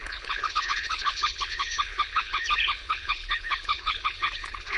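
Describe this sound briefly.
Many birds calling and singing together in a dense chorus of chirps and short calls.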